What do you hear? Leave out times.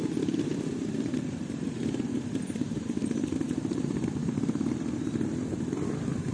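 Several trials motorcycle engines running near idle together, with short revs now and then as riders move up to the section.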